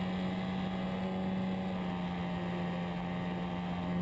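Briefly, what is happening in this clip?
Small-scale RC Piper Super Cub model airplane's motor and propeller droning steadily in flight, heard up close on the airframe.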